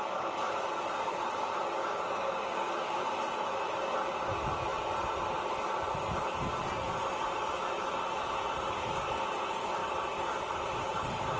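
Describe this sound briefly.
Steam locomotive blowing off steam from a small pipe low down beside the driving wheels: a steady hiss that hardly varies.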